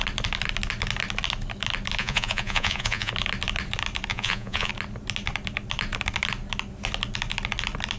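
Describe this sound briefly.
Fast, steady typing on a Z60 Evolve custom mechanical keyboard with lubed and filmed Banana Split linear switches, an FR4 plate, GMK WoB keycaps and the included case foam: a dense stream of keystroke clacks with a few brief pauses.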